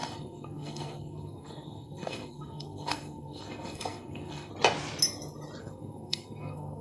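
Hands kneading a crumbly ground sesame mixture with ghee in a stainless steel bowl: soft gritty squeezes and rustles repeating about once a second, with two sharp clicks against the bowl a little after four and a half seconds in.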